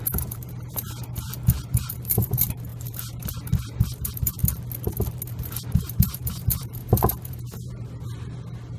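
Light, irregular tapping and dabbing of a foam sponge dauber on card stock and a paper mask, with small paper rustles; the dabbing stops about seven seconds in. A faint steady low hum runs underneath.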